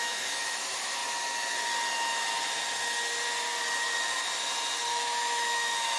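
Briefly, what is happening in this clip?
Electric chainsaw on a chainsaw mill running steadily as it rips lengthwise through a log to cut a board, wound forward by a remote crank feed. It gives a constant whine that wavers only slightly in pitch.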